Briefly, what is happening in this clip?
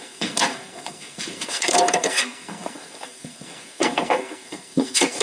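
Japanese pull saw cutting lengthwise along a wooden dowel, in short strokes with pauses between them.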